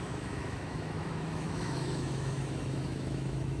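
Street traffic: motorbike and car engines running on the road, with a steady low engine hum that grows louder from about one and a half seconds in.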